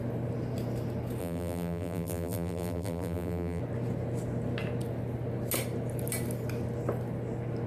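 Metal pie server scraping and lightly clinking against a glass pie plate as a slice of pie is cut loose and lifted, with two sharper clinks a little past the middle, over a steady low hum.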